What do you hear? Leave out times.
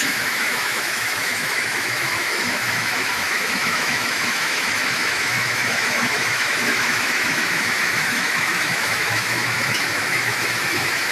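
Several Lionel O-gauge model trains running on the layout: a steady whir and rumble of motors and wheels on the rails.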